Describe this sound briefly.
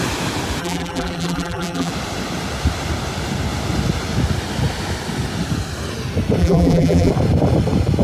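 Steady rushing roar of a waterfall plunging off a sea cliff into the sea.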